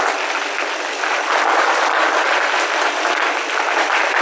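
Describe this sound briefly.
Bicycle tyres rolling fast over a rough gravel path, a steady crunching rush with frequent knocks and rattles as the bike hits bumps.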